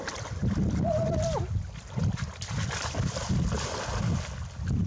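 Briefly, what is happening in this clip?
Splashing and sloshing of shallow muddy paddy water as a person lunges through it, groping for fish by hand.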